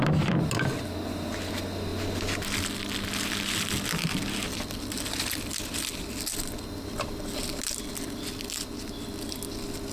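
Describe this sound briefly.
Food preparation on a wooden cutting board set on a plastic water jug.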